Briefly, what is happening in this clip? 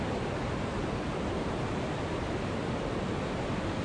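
River rapids and water pouring over a dam spillway: a loud, steady, deep rush of whitewater over rocks, unchanging throughout.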